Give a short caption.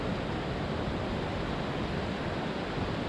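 High Falls, a large waterfall, rushing down a broad rock slope into rapids below: a loud, steady roar of falling water.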